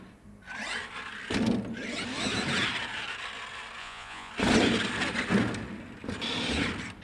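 Radio-controlled monster truck on a dirt track, its motor revving in bursts as it jumps, with a sudden loud landing about four and a half seconds in.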